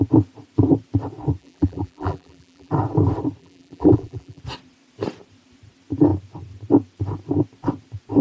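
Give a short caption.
Parker 45 fountain pen nib scratching across notebook paper in short, irregular strokes as Korean characters are handwritten, with brief pauses between letters. A faint steady low hum runs underneath.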